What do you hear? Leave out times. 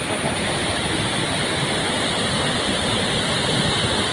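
River floodwater rushing steadily through a dam weir, a continuous even rush of water from a river in flood.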